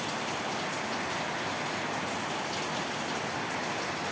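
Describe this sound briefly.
Steady rain, an even hiss with no pauses.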